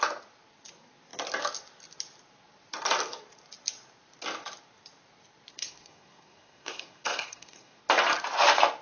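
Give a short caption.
Caramel-coated popcorn crackling and rustling on parchment paper as it is spread with a silicone spatula and broken apart by hand.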